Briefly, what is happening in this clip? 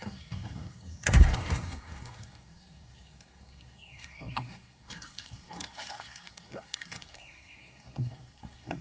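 Handling noise on a fishing boat: scattered small clicks and knocks of rod, reel and deck.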